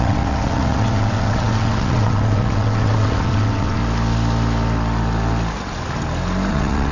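Small outboard motor on a fishing kayak running steadily under load, pushing upstream against the current. About five and a half seconds in, the engine note dips briefly, then climbs back up to a steady run.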